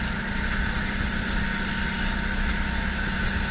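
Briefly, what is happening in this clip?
Sportfishing boat's engine running steadily at low speed: an even drone with a low hum and a higher whine.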